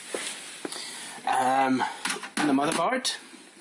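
A man's voice in two short bursts of speech in a small room, after a second and a half of faint hiss with a light click.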